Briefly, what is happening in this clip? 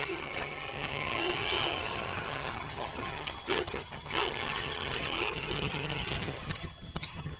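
Traxxas TRX-4 scale RC crawler's electric motor and gearbox whining, the pitch rising and falling with the throttle as it crawls slowly.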